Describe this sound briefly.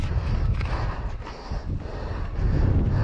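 Mountain bike rattling and knocking as it is picked up off the grass and ridden off, with wind rumbling on the microphone.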